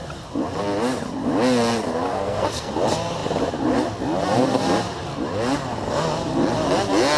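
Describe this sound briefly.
Dirt bike engines revving hard and dropping back again and again.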